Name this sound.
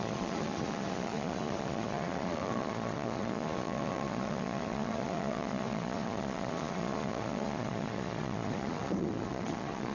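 CNC lathe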